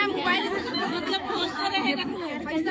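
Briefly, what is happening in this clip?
Many people talking at once: loud, overlapping chatter of a crowd of voices.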